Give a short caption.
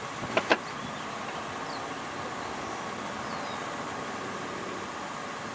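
Steady motor vehicle engine noise.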